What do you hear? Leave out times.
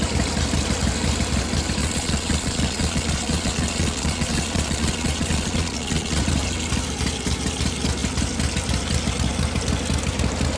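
Small diesel water-pump engine cuts in suddenly and runs steadily at idle with a fast, even chugging.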